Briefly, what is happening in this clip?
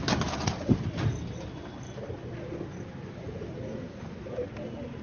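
Domestic pigeons cooing over and over in a loft cage.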